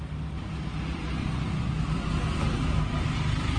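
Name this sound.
vehicle engine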